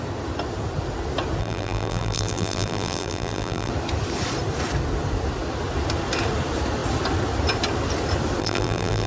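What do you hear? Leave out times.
Scattered metal clinks and clicks of a hand wrench and loose bolts and washers on a pickup's front sway bar end link.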